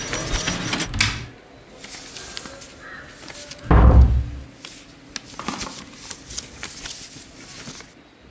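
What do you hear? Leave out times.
Household handling noises.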